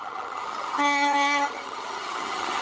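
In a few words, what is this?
train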